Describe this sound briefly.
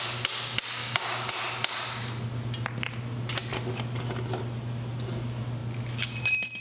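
Metal struck against metal in quick ringing blows.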